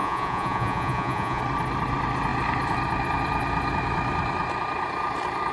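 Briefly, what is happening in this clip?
Mercedes-Benz Citaro O530 LE bus's 12-litre OM457 hla diesel idling with its air intake removed, so the turbocharger's whine is heard openly over the engine's idle.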